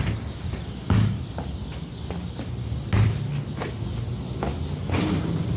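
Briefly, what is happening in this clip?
Basketball bouncing on a concrete driveway.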